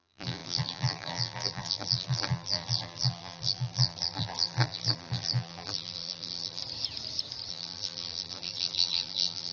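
Male baya weaver singing: a rapid series of short, high chirps, about four a second, then from about six seconds in a drawn-out high note.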